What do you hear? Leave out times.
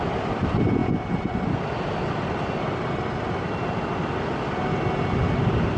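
Boeing 737 twin jet engines running as the airliner rolls on the runway.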